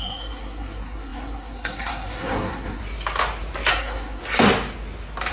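Toy xylophone: one metal note rings out briefly at the start, then comes a run of knocks and clatters as the mallet and small hands bang on the toy's plastic body, the loudest knock about four and a half seconds in.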